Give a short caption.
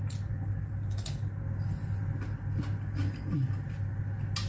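Crisp crunches and clicks of a person biting and chewing raw cucumber sticks close to the microphone, scattered irregularly over a steady low hum.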